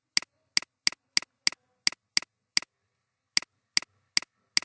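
Computer mouse button clicking in a quick, even rhythm, about fifteen sharp clicks at roughly three a second with a brief pause near the middle: dab after dab of a brush while digitally painting.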